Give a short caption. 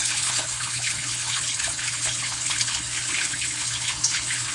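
Steady rushing of running water, with scattered small clicks through it.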